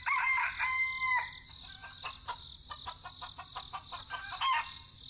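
A rooster crowing once, about a second and a half long, then scattered short clicks over a steady high tone.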